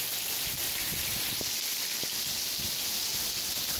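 Heavy rain pouring down steadily, a dense, even hiss, with a few dull low thumps in the first half.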